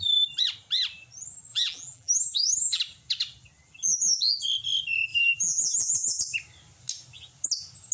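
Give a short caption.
A caged tledekan gunung singing continuously: rapid, varied high-pitched phrases of trills, chips and whistled glides, broken by short pauses.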